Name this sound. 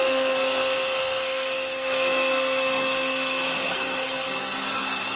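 CNC router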